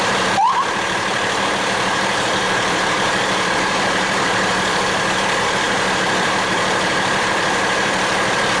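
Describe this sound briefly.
Fire truck engine running steadily, heard from inside the cab.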